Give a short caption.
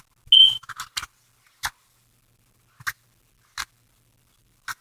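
Pages of a thick paperback workbook flipped quickly, giving scattered short paper rustles and flaps.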